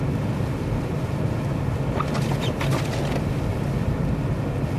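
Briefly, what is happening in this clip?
Inside a moving car's cabin on a snowy road: steady engine and tyre rumble.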